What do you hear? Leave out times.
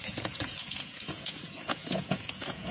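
Irregular metallic clicks and small rattles of pliers being worked at a heater hose clip on the firewall of a Toyota FJ's engine bay.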